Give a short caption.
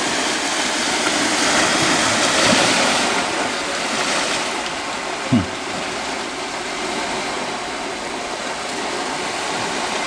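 Steady wash of sea waves and wind at the shoreline, swelling and easing.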